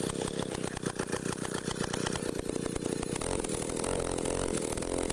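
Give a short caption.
Small engine of a homemade log winch running steadily under load as it winds in the hauling cable.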